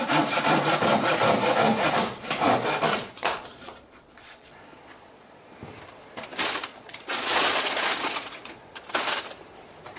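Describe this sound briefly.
Hand saw cutting wood in quick, even back-and-forth strokes.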